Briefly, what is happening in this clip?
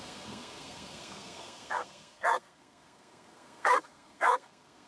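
Steady surf and wind noise on the microphone.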